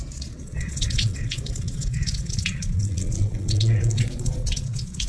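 Water streaming out of a motorhome's open low-point drain lines and splattering onto concrete in a continuous, irregular spatter: the fresh-water plumbing being drained for winterizing.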